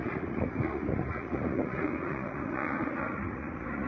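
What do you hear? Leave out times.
Embraer ERJ-family regional jet climbing out after takeoff, its twin rear-mounted turbofan engines at climb power giving a steady jet noise.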